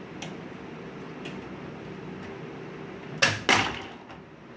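Two sharp plastic clicks close together, a little past halfway, as hands work the tabs of a desktop computer case's front drive-bay panel, over a steady room hum with a few faint ticks.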